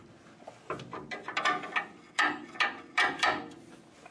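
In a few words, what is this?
ratchet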